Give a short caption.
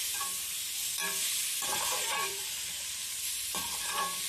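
Shredded cabbage, carrot and capsicum stir-frying in oil in a metal kadhai: a steady sizzle.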